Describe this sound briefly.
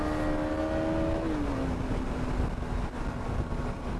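KTM Duke 250's single-cylinder engine pulling hard through a gear, its note rising steadily.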